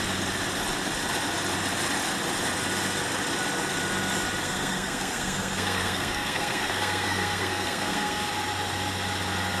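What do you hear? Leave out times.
Kubota DC-70 rice combine harvester running steadily under load as it cuts and threshes rice.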